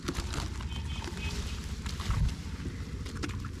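Rustling and crackling of tall grass being moved through and handled, with scattered small clicks and one louder thump about two seconds in, over a low steady rumble.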